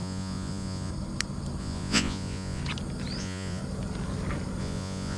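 A steady low motor hum, with a few sharp clicks and a short rising chirp over it.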